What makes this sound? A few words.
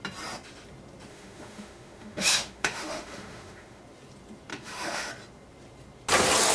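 knife chopping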